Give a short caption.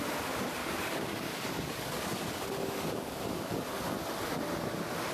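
Ocean surf washing onto a sandy beach: a steady, loud rushing of breaking waves.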